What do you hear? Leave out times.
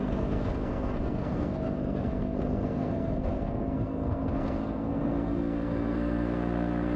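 Dirt bike engine running under way, heard from the bike itself, with wind noise over the microphone.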